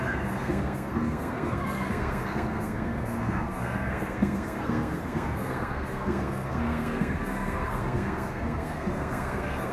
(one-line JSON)
{"title": "kasinsky: a day in my life", "date": "2010-05-27 00:55:00", "description": "...nightlife in the citys historic square...", "latitude": "42.85", "longitude": "13.58", "altitude": "158", "timezone": "Europe/Rome"}